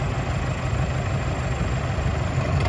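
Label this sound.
tractor engine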